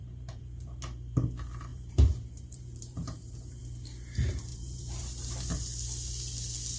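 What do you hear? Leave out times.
Thin slices of pepperoni and salami frying in a hot non-stick pan. A few knocks come as slices are laid in.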